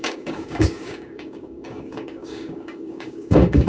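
Packaging being handled: scattered short rustles and clicks, with one sharp knock about three and a half seconds in, over a steady low hum.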